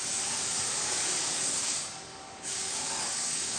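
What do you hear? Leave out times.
Coolant spraying inside a CNC milling machine's enclosure during a cut: a loud hiss that comes in four spells with short breaks.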